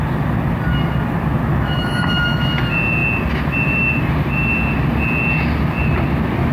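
An n-Wagen push-pull train pulls away with a low, steady rumble. From about three seconds in, a run of four or five short, high-pitched tones of about half a second each sounds over roughly three seconds.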